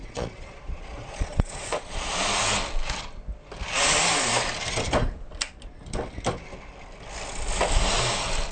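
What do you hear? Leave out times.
Carriage of a single-bed knitting machine pushed back and forth across the needle bed, knitting rows.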